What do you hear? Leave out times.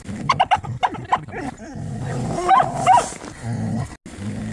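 Samoyed barking in short, high-pitched barks.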